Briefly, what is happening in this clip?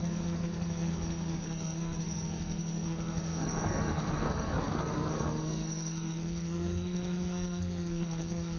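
TBS Discovery quadcopter's electric motors and propellers whining steadily, heard from the camera on board, the pitch shifting a little with the throttle.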